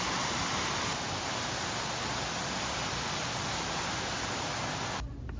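Multi-jet decorative fountain running, its water jets splashing into the basin as a steady rushing hiss, which stops suddenly about five seconds in.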